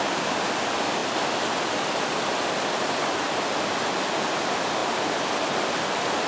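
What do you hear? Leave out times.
Whitewater rapids of a rocky mountain river rushing over boulders: a steady, unbroken rush of water.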